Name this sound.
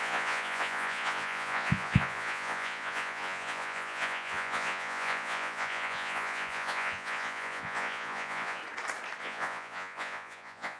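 audience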